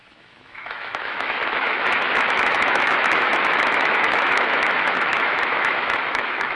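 A large audience applauding: a steady round of clapping that builds about half a second in and dies away near the end.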